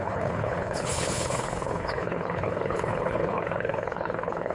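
Helicopter running with a fast, steady rotor chop that grows louder about half a second in, with a brief high hiss about a second in.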